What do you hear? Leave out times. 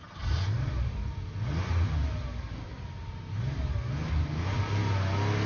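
A car engine revving: its pitch rises and falls a few times.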